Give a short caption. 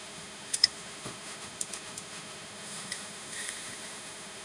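Scattered soft taps and light squishes as pieces of wet, yogurt-marinated chicken are set one by one onto the metal wire grill of an air fryer basket, over a faint steady hum.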